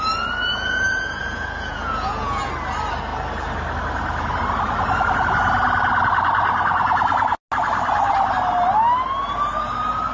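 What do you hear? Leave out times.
Garda police car sirens.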